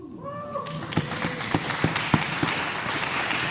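Guests whoop and clap. One drawn-out cheer rises and falls at the start, then applause builds about a second in and continues steadily.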